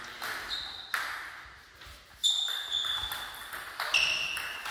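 Table tennis rally: the ball clicks off the rackets and bounces on the table in a string of sharp pings, each ringing briefly. There is a pause of about a second before the loudest ping, about two and a half seconds in.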